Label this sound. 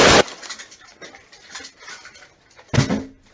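gunfire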